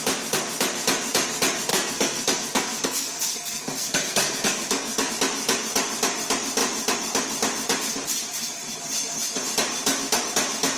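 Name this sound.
power hammer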